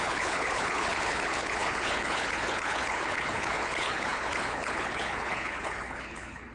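Audience applauding in a large room, steady and loud, then dying away near the end.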